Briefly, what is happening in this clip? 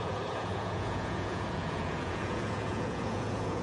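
Steady, even drone of a heavy engine with road noise as a giant mining haul truck drives along a haul road.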